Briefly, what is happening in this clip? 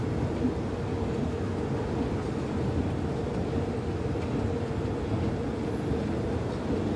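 Escalator running while being ridden: the moving steps and drive make a steady, low mechanical running noise.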